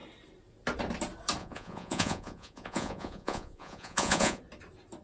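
Sheet-metal clunks, clicks and rattles of an HP ProLiant DL380 G7's empty PCIe riser cage being handled and seated in the server chassis. They start about half a second in and are loudest a little past the middle.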